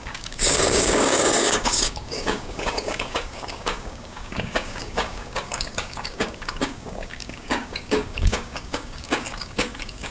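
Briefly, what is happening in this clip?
Close-up noodle slurping and chewing of instant ramyeon noodles.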